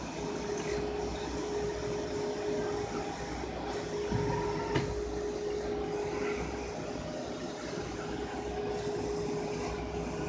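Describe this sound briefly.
HP wide-format inkjet printer running as it prints, its print-head carriage shuttling across the media with a steady whir and a constant hum.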